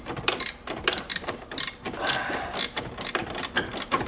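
Long ratchet spanner clicking in repeated short strokes as it undoes a lock nut behind the dashboard.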